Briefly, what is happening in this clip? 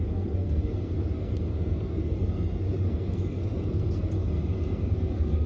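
Steady low rumble of a jet airliner heard from inside the cabin as it taxis.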